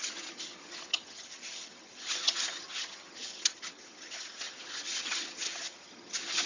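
Gloved hands rubbing and gripping the plastic housing of a Bosch GWS 7-115 angle grinder as it is turned over, in irregular soft scuffs and rustles, with one sharp click about three seconds in.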